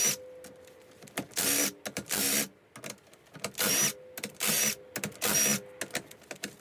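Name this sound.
metal tools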